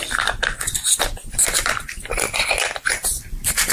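Hands handling a plastic lotion tube: irregular crinkles, clicks and taps.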